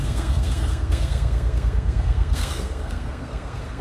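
A low, pulsing rumble like a motor vehicle's engine that fades away about three seconds in.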